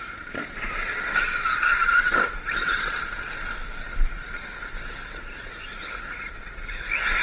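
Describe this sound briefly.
Electric radio-controlled cars with brushless motors running, a steady high-pitched motor whine that swells and fades as they accelerate, with a few sharp knocks from the cars striking the ground.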